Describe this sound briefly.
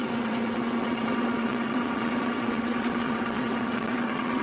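Breadcrumb extrusion production line running.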